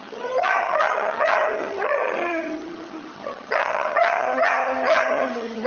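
Young German Shepherd barking: a run of high, yelping barks in two bouts with a short pause about two and a half seconds in, the first bout trailing off into a longer falling whine.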